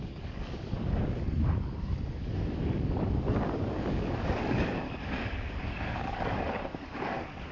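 Wind buffeting a GoPro Hero7 Black's microphone while snowboarding downhill, with the board hissing and scraping over groomed corduroy snow. The noise swells and eases but never stops.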